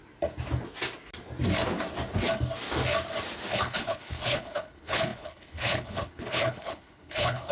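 Kitchen knife chopping vegetables on a wooden cutting board: a steady run of slow, even knocks of the blade on the wood, about one and a half strokes a second.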